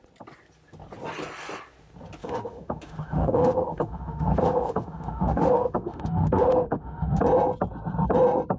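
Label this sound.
fishing line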